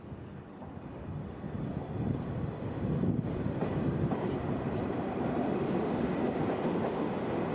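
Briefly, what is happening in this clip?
JR Hokkaido 721 series electric multiple unit pulling away and running past.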